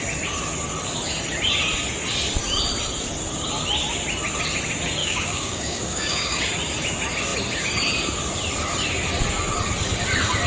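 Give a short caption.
Forest ambience: insects buzzing steadily at a high pitch.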